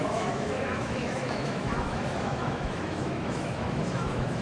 A part of the San Francisco Ferry Building's soundscape. Captured by slowly walking from end to end of the building, focusing largely on voices, but encountering other unexpected sounds. Recorded with a Zoom Audio Recorder.